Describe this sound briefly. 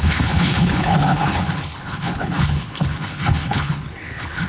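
Knife cutting through the crisp deep-fried crust of a meat-filled irachi pathiri on a wooden board.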